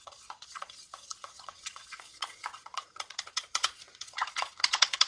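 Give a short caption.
A stirrer clicking rapidly against the sides of a container as acrylic paint is mixed into pouring medium.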